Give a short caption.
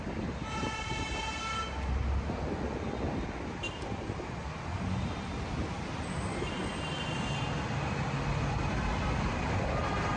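Street traffic heard from the open top deck of a moving tour bus: a steady rumble with road noise.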